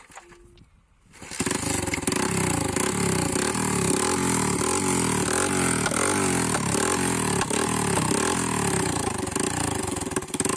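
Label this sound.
motorcycle engine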